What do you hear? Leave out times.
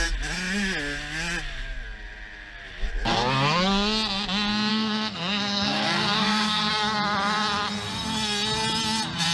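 Kawasaki KX 85 single-cylinder two-stroke motocross bike being ridden hard.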